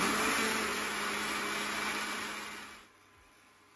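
Countertop blender motor running on mango, yogurt and milk, blending them into lassi. It runs steadily, then winds down and stops about three seconds in.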